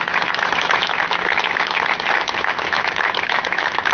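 Audience applauding: many hands clapping at once in a dense, uneven patter.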